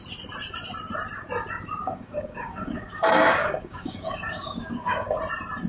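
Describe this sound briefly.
Soft scratching of oil pastel strokes on paper as grass is drawn.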